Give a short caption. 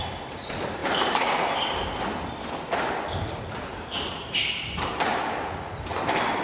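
Squash rally.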